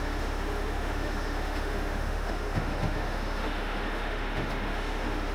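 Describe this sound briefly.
Heavy diesel engine running at a steady speed under work load, with a faint high whine wavering above it.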